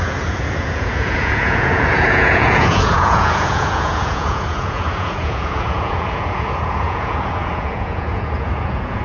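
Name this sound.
vehicle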